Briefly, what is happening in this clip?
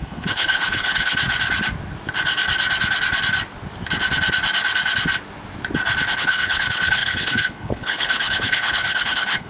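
A valve being hand-lapped into its seat in a small air-cooled engine's cylinder head.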